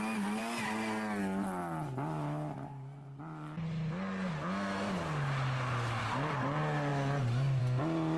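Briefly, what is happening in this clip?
Lada Classic-series rally car's four-cylinder engine revving hard, its pitch climbing and dropping again and again through gear changes and lifts for corners, with tyre noise as it slides on the loose stage surface.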